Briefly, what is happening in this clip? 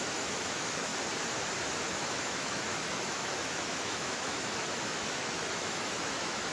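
Steady rush of water pouring over a low dam and running through rocky rapids in a creek.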